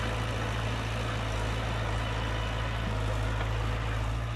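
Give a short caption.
Heavy earthmoving machine's diesel engine running steadily, with a deep, even drone throughout.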